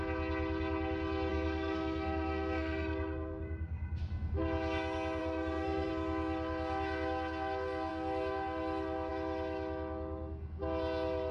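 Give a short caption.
Diesel locomotive horn sounding the grade-crossing pattern as the train approaches.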